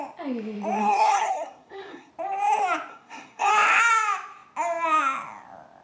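Infant babbling: a string of about six short, high-pitched vocal sounds with gliding pitch.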